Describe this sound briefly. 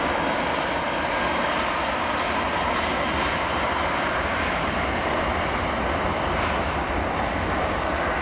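Airbus A319 twin jet engines spooling up to take-off power.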